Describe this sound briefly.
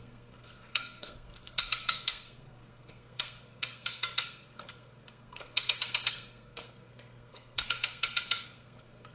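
Hand-crank winch of a Sky Hook shop crane ratcheting as it hoists a load. The clicks come in four quick bursts of five or six each, with pauses between and a few single clicks.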